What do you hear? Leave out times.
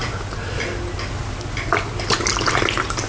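Water-filled soft punch ball being squeezed and kneaded by hand close to the microphone: irregular wet squelches and little crackles.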